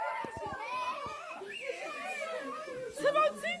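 Excited high-pitched voices of several young people shouting and chattering over one another in celebration, with a few dull bumps about half a second in.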